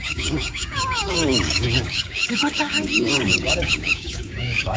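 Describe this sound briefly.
Spotted hyenas and African wild dogs calling as they fight: several bursts of squealing, yelping calls that slide up and down in pitch. A steady fast high-pitched pulsing runs behind them.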